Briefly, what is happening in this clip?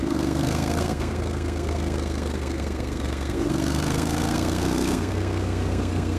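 Honda NC700S parallel-twin engine breathing through a Hurric RAC 1 aftermarket exhaust with its dB-eater baffle fitted, heard from the pillion while riding. The engine note climbs in pitch through several pulls up the gears and drops away between them as the throttle is closed.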